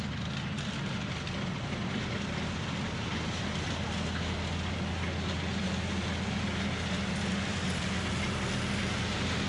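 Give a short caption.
Armoured military vehicles driving past on a road, their heavy diesel engines running loudly and steadily in a deep, low drone.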